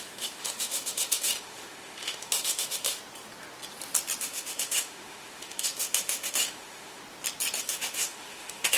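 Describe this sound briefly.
Sandpaper rubbing the edge of a small 3D-printed plastic part by hand: faint, quick scratchy strokes in short bursts of several strokes each.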